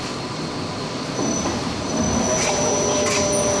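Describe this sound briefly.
Paper converting machine for towel and napkin rolls running with a steady hum and whine.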